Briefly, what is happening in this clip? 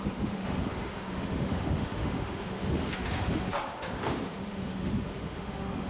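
JTC 3D-8 CNC 3D wire-bending machine running while bending 7.0 mm wire.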